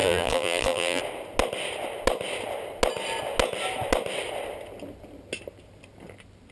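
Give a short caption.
Pistol fired in fast pairs and short strings of shots.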